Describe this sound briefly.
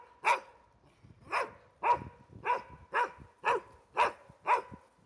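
Slovak hound barking steadily at wild boar.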